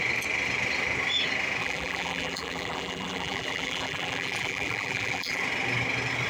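A metal fork clicking against the slow cooker's crock while lifting noodles out of soup: a faint click shortly after the start, then two sharp clicks about three seconds apart, over a faint steady hiss.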